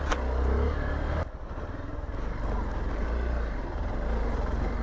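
Hero XPulse 200 4V motorcycle's single-cylinder engine running steadily under way, with the noise of the ride over it; the engine sound drops off briefly about a second in, then picks up again.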